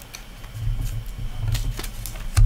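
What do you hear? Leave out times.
Upper Deck hockey cards being handled and laid onto stacks on a table: scattered light clicks and rustles of card stock and plastic wrapping.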